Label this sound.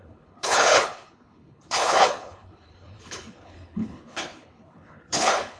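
hoe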